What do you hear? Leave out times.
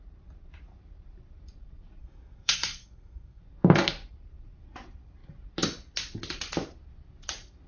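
Mahjong tiles clacking as players draw and discard them during play.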